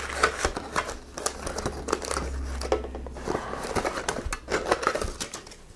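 Clear plastic wrapping crinkling and a cardboard packing insert rustling as they are handled and pulled out of a camping cooking pot, with irregular crackles and clicks.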